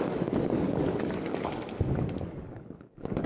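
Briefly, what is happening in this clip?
Fireworks: a dense crackle of firecrackers and sharp bangs, with a couple of falling whistles.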